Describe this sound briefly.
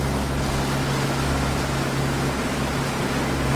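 Charter fishing boat's twin engines running steadily under way, a low hum, with a loud rush of wind and water past the hull.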